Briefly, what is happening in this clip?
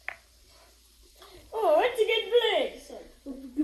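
Pool balls clacking as a shot is played.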